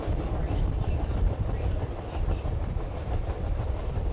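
Alaska Railroad passenger train running on the track: a steady low rumble with faint, irregular clicks of the wheels over the rails.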